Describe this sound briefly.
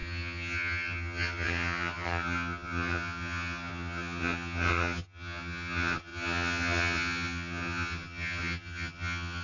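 Motocross bike engine revving hard up and down as the rider races around a dirt track.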